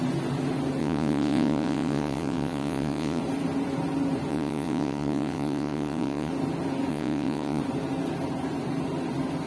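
Škoda 15Tr03/6 trolleybus under way, heard from inside the passenger cabin: a steady pitched electric drive hum over road noise, swelling slightly about one and a half seconds in.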